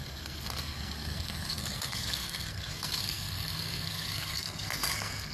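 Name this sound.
RC car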